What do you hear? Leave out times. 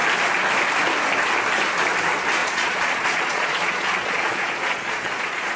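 Audience applause: a few scattered claps.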